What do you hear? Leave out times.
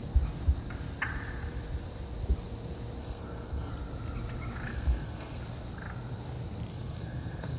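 Steady trilling insect chorus of crickets.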